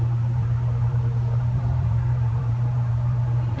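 Steady low hum inside a 1989 Oliver & Williams hydraulic elevator car at the landing. A brief thump near the end as the sliding doors start to open.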